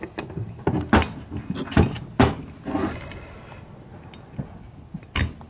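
Irregular sharp metallic clinks and knocks of a Harley-Davidson Evolution aluminium cylinder head and hand tools being handled on a workbench during valve-seal fitting, with faint rattling between.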